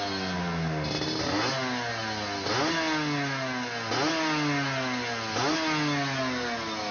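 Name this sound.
motorcycle exhaust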